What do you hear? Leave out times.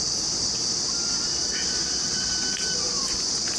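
Steady high-pitched insect chorus, with faint clicks and soft low thumps of eating by hand.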